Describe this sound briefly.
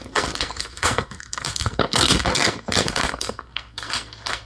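Protective wrapping being unwrapped from a new Samsung Galaxy Z Flip4 phone.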